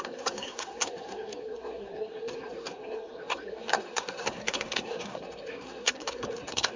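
Pre-cut pieces of a paperboard 3D puzzle being pushed out of their sheet by hand: a run of sharp little snaps as the holding tabs break, bunched in quick clusters in the second half.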